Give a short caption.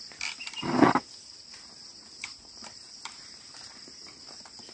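Steady high chirring of insects, with a few brief scuffs and knocks over it.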